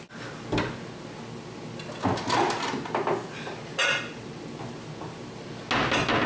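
Kitchen handling sounds: scattered knocks of a cupboard being opened and shut, then the clink and clatter of a glass measuring cup being handled. The clinks come thicker near the end.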